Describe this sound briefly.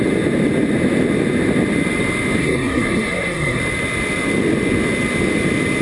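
Onboard sound of a radio-controlled model Rafale jet in flight: a heavy rush of wind over the microphone, with the thin high whine of its motor.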